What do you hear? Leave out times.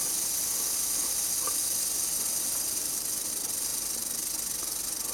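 Western diamondback rattlesnake rattling its tail: a steady, high, hissing buzz.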